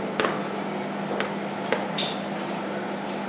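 A few light taps and a brief scrape of paint being laid onto a canvas, over a steady low hum in the room.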